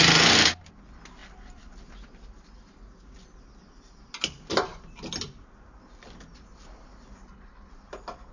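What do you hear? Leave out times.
A forklift's diesel engine being started.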